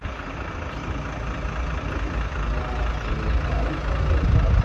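Outdoor noise: a steady low rumble with a hiss above it that starts suddenly and slowly grows, with wind buffeting the microphone in gusts near the end.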